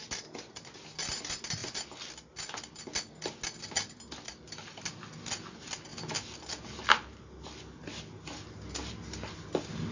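Metal spoon stirring mango pulp into powdered bread and semolina in a bowl: irregular scrapes and light clicks against the bowl.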